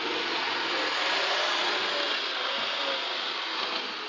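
N scale model locomotive running along the layout's track at full throttle, its small motor and gears giving a steady whir.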